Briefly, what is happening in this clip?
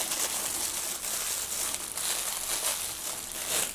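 Wrapping on a package being handled and crinkled.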